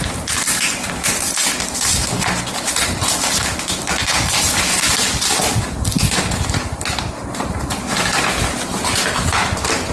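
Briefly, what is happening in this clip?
Sheets of A4 copy paper handled by hand.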